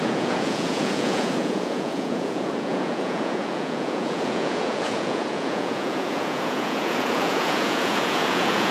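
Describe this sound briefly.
Ocean surf breaking and washing over shoreline rocks, a steady loud rush of water that begins abruptly just after a moment of silence.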